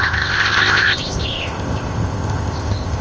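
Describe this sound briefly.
A songbird singing outdoors.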